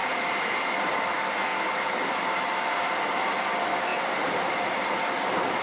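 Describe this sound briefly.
Interior running noise of a Keio 7000 series commuter train, heard from inside a passenger car.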